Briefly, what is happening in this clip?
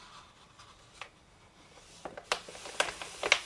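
Paper instruction booklet being handled and its pages turned.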